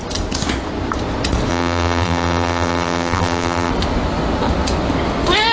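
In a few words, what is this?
cat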